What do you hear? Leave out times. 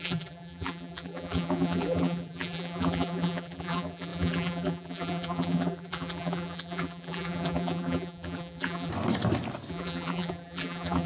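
Hands mixing chopped green beans into beaten egg batter in a plastic bowl: irregular wet squishing with many small clicks.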